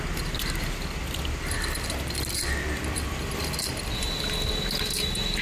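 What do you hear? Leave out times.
A cast net being handled on muddy ground: scattered light clicks and clinks from its weighted edge and mesh, with no regular rhythm.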